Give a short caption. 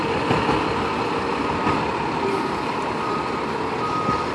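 Seagrave fire engine pumper's diesel engine running steadily as it pulls up.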